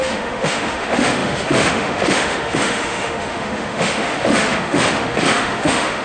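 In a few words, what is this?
freight train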